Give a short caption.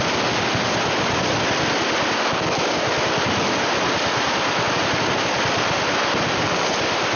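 Massed automatic gunfire from many machine guns firing at once along a shooting line, the shots blurring into one continuous, unbroken roar.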